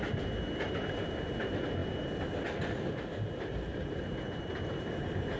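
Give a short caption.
An R42 subway car running on elevated track, heard from on board: a continuous rumble of wheels on rail broken by frequent short clicks.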